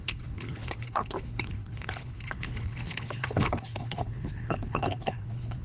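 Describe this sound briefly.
Irregular metallic clinks and clicks as a hole saw and its arbor are handled, over a steady low hum.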